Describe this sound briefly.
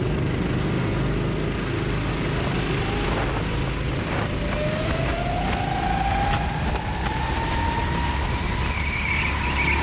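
Rental go-kart engines idling on the starting grid.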